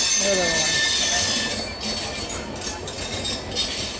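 Indian Railways express train (the Purva Express) rushing past on the adjacent track: a loud hiss of wheels on rail with a thin steady wheel squeal, breaking into a flutter as the last coaches go by, then dropping away just before the end.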